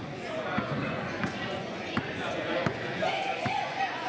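Basketballs bouncing on a gym floor, about six sharp thuds spaced under a second apart, amid the voices of children and adults.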